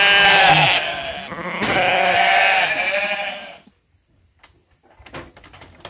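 Goat bleating: two long, wavering bleats, the second starting about a second in. A few faint knocks follow near the end.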